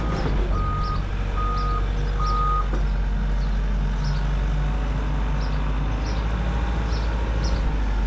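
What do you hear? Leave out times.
A heavy construction vehicle's reversing beeper sounding a steady series of single-pitch beeps over its running diesel engine.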